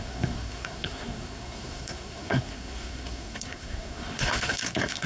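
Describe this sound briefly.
Small clicks, scrapes and taps as a hobby knife trims thin plastic square rod on a plastic-card model building.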